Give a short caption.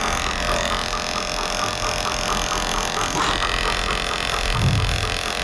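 Cordless Heiniger dog clipper running with a steady hum as it shaves a Bernese mountain dog's paw pads. A few brief knocks and thumps break in along the way.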